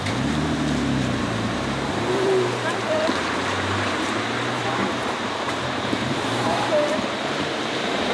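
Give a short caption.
Town street traffic: cars driving slowly past on wet asphalt.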